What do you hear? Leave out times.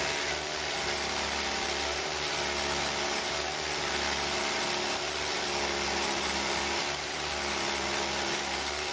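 Two corded rotary hammers, a Bosch and a Makita, drilling into concrete blocks at the same time: a steady, loud hammering drone that runs without a break.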